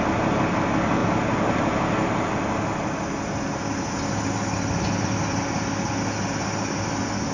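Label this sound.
bus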